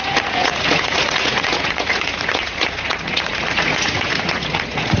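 Many sharp clicks and taps, several a second and not quite in step: a drill squad's shoes striking the street pavement as it marches.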